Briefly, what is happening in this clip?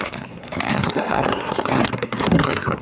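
Packaging of a new rear wiper blade being crinkled and torn open by hand, in a string of irregular loud crackling rustles.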